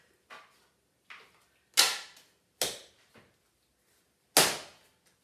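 Bread dough slapped down and worked by hand on a stone benchtop while being kneaded to develop the gluten: about six separate thumps, the two loudest about two seconds in and again near the end.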